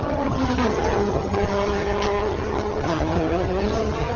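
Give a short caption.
Turbocharged Honda V6 of the 1987 Lotus 99T Formula One car running hard through slow corners, its pitch rising and falling repeatedly as it brakes, shifts and accelerates, with repeated low thumps.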